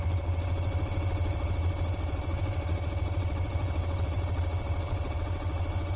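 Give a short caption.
Necchi Q132A electric sewing machine running at a steady speed, sewing a decorative pattern stitch through eight layers of denim: a loud motor hum with the fast, even strokes of the needle.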